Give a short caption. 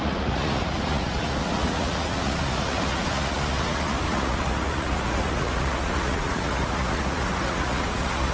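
Floodwater rushing in a steady, loud torrent through and out of a burst road culvert that could not carry the volume of water, churning through the collapsed roadbed.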